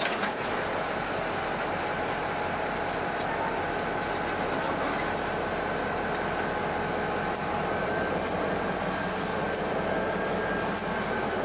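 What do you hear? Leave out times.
Water tank cars of NJ Transit's Aqua Track train rolling past.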